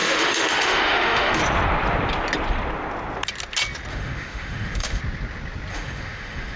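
The last rounds of a burst from a Browning M2 .50-calibre heavy machine gun, its report echoing and dying away over about three seconds. A handful of separate sharp cracks follow, over a low rumble.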